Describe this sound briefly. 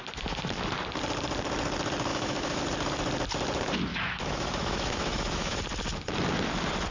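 Heavy gunfire from machine guns and rifles.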